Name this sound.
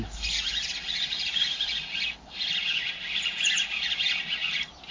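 bird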